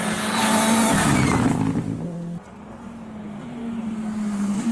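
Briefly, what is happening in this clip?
Rally cars driven hard past the roadside, engines revving up and dropping at gear changes in several loud passes, one after another.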